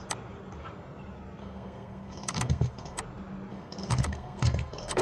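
Computer keyboard typing: a couple of single keystrokes near the start, a gap of about two seconds, then short quick runs of key clicks.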